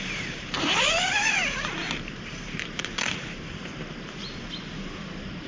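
A tent door zipper being unzipped in one pull, a buzz about a second long that rises and then falls in pitch, followed by a few sharp clicks.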